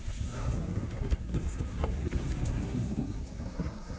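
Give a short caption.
Trek Remedy mountain bike descending a dirt singletrack at speed: tyre rumble on the dirt and wind buffeting the microphone, with scattered rattles and clicks from the bike over the bumps.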